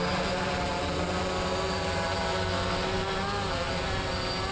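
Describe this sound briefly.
Buzz of a DJI Flame Wheel 450 quadcopter's four brushless motors and 10-inch propellers in flight. Several pitches are layered, drifting up and down as the motors change speed.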